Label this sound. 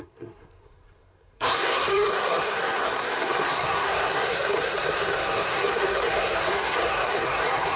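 jigsaw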